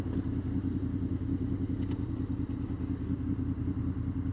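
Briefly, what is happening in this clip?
Honda VFR800's V4 engine running as the bike rides along.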